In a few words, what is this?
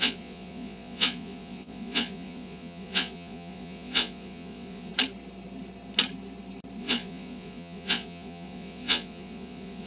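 clock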